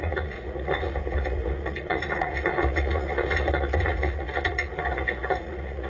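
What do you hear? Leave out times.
Off-road 4x4 truck's engine running at low speed, with a continuous rattling clatter from the truck and its tyres crawling over sand and gravel. Heard from a camera mounted low on the outside of the truck beside a front wheel.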